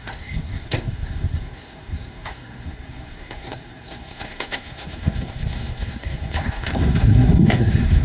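Aluminium foil tape being handled and pressed onto a chrome motorcycle muffler: crinkling, rubbing and light clicks, which get louder and denser over the last few seconds.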